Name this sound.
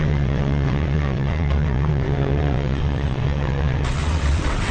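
truck engine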